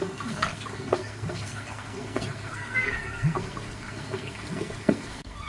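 A cat meows once, briefly and faintly, about three seconds in. Around it are small water drips and splashes from koi at the pond surface.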